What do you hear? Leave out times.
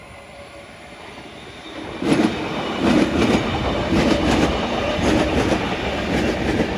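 Electric passenger trains passing. First a Queensland Rail New Generation Rollingstock train runs past close by.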